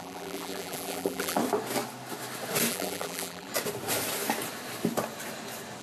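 Hands handling cardboard packaging: a small white cardboard box is lifted out from between foam inserts and its lid flap opened, giving scattered light scrapes, rustles and taps, the sharpest about three seconds in.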